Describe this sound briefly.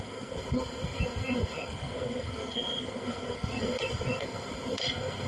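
Swarm of feral honeybees buzzing steadily around a bee-covered log.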